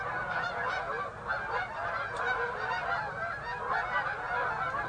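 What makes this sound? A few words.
geese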